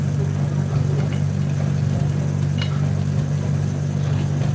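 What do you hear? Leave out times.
Steady low hum with a few faint light clicks and taps as club sandwich pieces are lifted off a wooden chopping board and plated.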